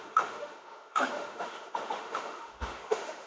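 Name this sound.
water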